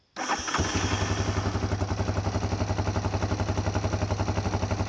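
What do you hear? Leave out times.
Yamaha Warrior 350 single-cylinder four-stroke ATV engine idling steadily.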